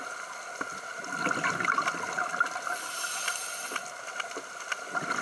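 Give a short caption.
Underwater sound of a diver breathing through a scuba regulator.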